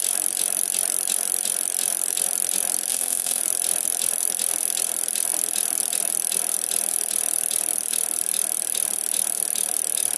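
Flying fox trolley pulleys rolling along the steel cable: a continuous whirring rattle of fast, even ticks under a steady high hiss.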